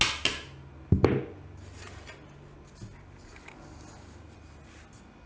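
Two sharp knocks on an aluminium mixing pan, about a second apart, the first with a short metallic ring, followed by faint rustling and squishing of hands working a floury salt dough in the pan.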